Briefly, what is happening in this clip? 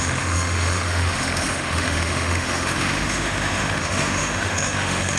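OM crawler tractors' diesel engines running steadily under load while pulling a disc plow through the soil.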